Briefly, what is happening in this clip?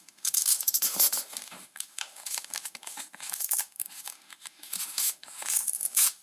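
Foil wrapper of a 1990–91 Upper Deck NHL hockey card pack being torn open and crinkled by hand: a long run of sharp crackles and rustles.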